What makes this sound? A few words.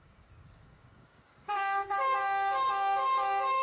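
train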